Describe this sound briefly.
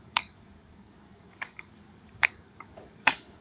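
A skateboard clacking on concrete: about a dozen sharp, irregular knocks as the board's tail and wheels hit the pavement while the rider steps on and off and flips it during trick attempts.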